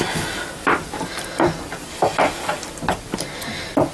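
A spoon knocking against the bowl of ground tomatoes, about six sharp, irregular clicks and taps, the loudest about a second in.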